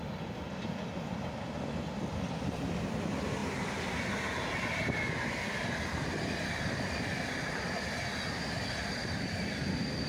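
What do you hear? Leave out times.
A locomotive hauling a long rake of hopper wagons rolling past, the wheels rumbling on the rails.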